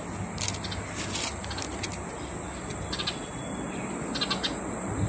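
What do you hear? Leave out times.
Outdoor garden ambience.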